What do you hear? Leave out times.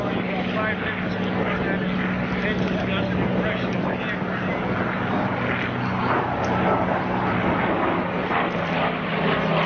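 Bell P-63 Kingcobra's Allison V-1710 V12 engine and propeller droning steadily in a flyby.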